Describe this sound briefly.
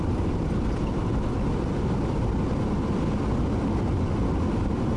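Car driving steadily on an asphalt road, heard from inside the cabin: a constant rumble of engine, tyres and wind.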